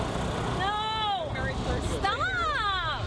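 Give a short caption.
People calling out in two drawn-out shouts, their pitch rising and falling, over a steady low rumble.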